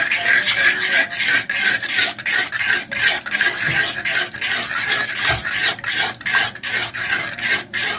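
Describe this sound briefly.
Metal spoon stirring milk and ghee in a metal kadhai, scraping and clicking against the pan in quick, continuous strokes.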